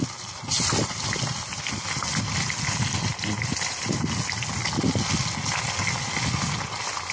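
Seasoned small fish deep-frying in hot oil in a pot over a wood fire: a steady sizzle that jumps up sharply about half a second in, with scattered small pops and crackles.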